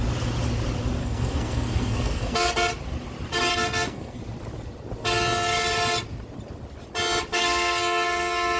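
Bus engine running, heard from inside the cabin, then a bus's multi-tone horn sounding in a series of honks from about two and a half seconds in: two short toots, one of about a second, then a long, broken honk through the last two seconds. The honking warns the vehicles being overtaken.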